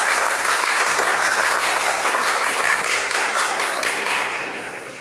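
Spectators applauding, a dense burst of clapping that starts suddenly and dies away near the end.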